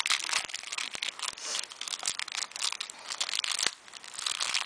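Plastic wrapping of a trading card pack crinkling and tearing as it is pulled open by hand, a busy irregular crackle that pauses briefly near the end.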